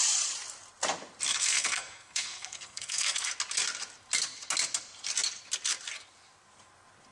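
A power driver whirs briefly, spinning out a valve-body bolt, then fades out. After that come many sharp metallic clicks and clatters as loose steel bolts are handled and set down on a metal bench.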